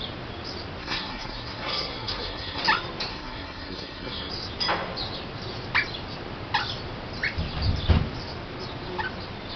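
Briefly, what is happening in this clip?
Eastern rosella parrot giving short, sharp chirps at irregular intervals, many of them falling in pitch.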